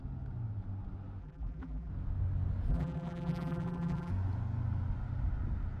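Ride noise from a Segway Mini self-balancing scooter on a sidewalk: a steady low hum whose pitch drops slightly after about a second and comes back up after about five, over road and wind noise. A car passing on the street joins in toward the end.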